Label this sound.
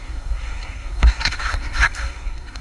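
breathing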